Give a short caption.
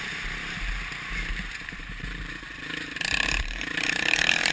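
Honda CRF450R four-stroke single-cylinder motocross engine running under riding, its revs rising and falling, heard through a helmet-mounted camera.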